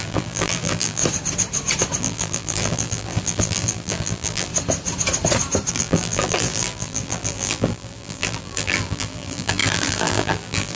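Light plastic clicks, taps and rustles from the shell and headgear of a welding helmet being handled and taken apart, with a louder clatter near the end as parts are set down on the table.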